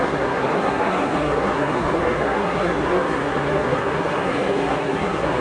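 Twin jet engines of a Boeing 757-200 freighter climbing away after takeoff: a steady, even jet rumble with no change in level.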